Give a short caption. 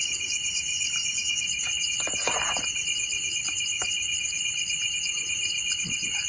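Insects chirring steadily in two high pitches, with scattered light clicks and knocks from cooking gear being handled.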